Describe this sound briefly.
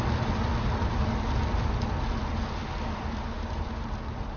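Car driving noise, a low steady road and engine rumble, fading steadily away as the track ends.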